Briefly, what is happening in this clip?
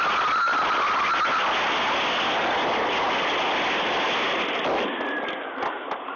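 A Ford pickup truck accelerating hard from a standstill and driving through a store's glass front: a loud, continuous rush of engine and tyre noise with a thin squeal, heard through an overloaded, distorted police microphone.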